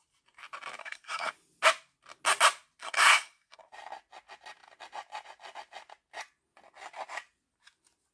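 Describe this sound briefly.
A hand tool cutting at the metal shaft of a rotary encoder clamped in a vise, in two loud spells of scraping strokes. After a pause, a run of small sharp clicks and scrapes comes from handling the radio and its knob.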